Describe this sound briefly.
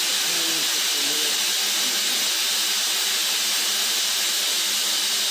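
Fadal VMC-15XT CNC mill with a Lyndex 5:1 speeder head spinning a 1/16-inch carbide two-flute end mill at 20,000 rpm, cutting gear teeth into a Delrin rod. A steady high hiss and whine.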